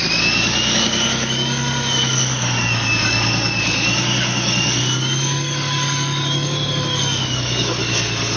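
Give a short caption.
Challenger armoured repair and recovery vehicle driving past.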